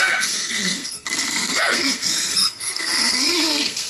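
Small long-haired Chihuahua play-growling and yapping at a teasing hand, a continuous rough growl that starts suddenly, with a short rising-and-falling yelp about two seconds in.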